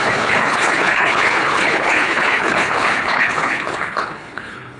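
Audience applauding, then dying away about four seconds in.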